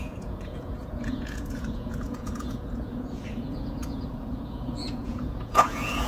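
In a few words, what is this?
hand mixer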